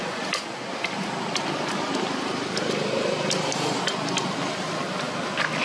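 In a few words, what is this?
ambient noise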